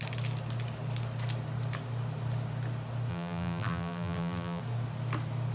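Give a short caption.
Small instant-ramen seasoning packets crinkling and being torn open by hand.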